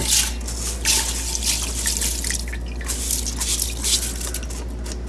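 Water dripping and splashing in a stainless steel pot as wet, rinsed rice is tipped from a mesh strainer into the water: irregular small drips and patters.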